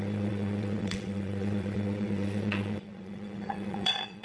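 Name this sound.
microwave oven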